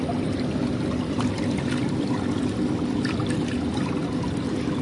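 Water from a tank filter's return pouring steadily into an outdoor goldfish tank, splashing and churning the surface, over a low steady hum.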